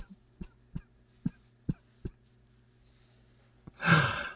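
A few soft breathy catches fading out, then a man's cough about four seconds in.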